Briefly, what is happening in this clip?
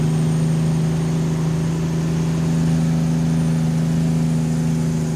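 Cummins ISX15 diesel of a Kenworth T800 tractor-trailer hauling about 34 tonnes, running steadily under load.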